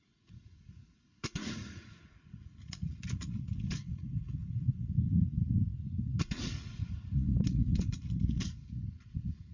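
Two shots from a Gamo Swarm Magnum .22 break-barrel air rifle, sharp cracks about five seconds apart, each punching a pellet into a car door. Between them come lighter clicks and low rumbling handling noise as the barrel is broken and cocked for the next shot.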